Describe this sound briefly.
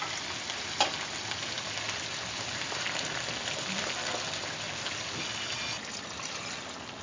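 Chunks of meat in a thick sauce sizzling steadily in a wok as they are stirred with a spoon.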